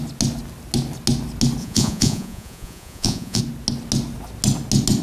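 Pen tip tapping against the board as a word is handwritten on it: a series of sharp taps, about three a second, with a pause of nearly a second around the middle.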